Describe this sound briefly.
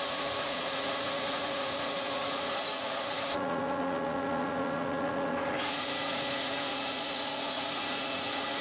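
Table saw running with a steady hum while short lengths are crosscut from thin 6 mm plywood strips on a sled.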